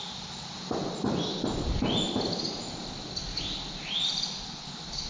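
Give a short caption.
Woodland ambience.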